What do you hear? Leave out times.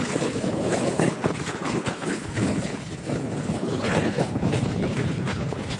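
Steady wind rushing and buffeting the microphone on the open sea shore, mixed with the wash of surf.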